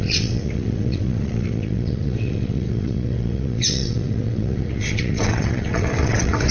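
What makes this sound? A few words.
songbird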